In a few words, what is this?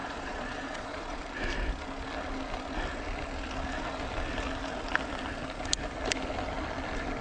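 mountain bike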